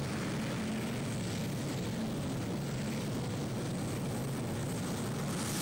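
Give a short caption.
Rolls-Royce Griffon V12 aero engine in a modified pulling tractor running hard under load as it drags the weight-transfer sled.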